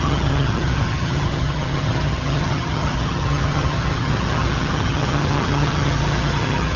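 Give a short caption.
Honda Super Cub C125's single-cylinder engine and exhaust running while riding, its pitch rising and falling as the speed changes.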